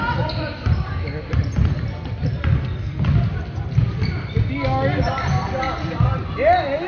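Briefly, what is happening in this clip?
A basketball being dribbled on a gym floor during play, with players and spectators calling out and talking in the echoing gym.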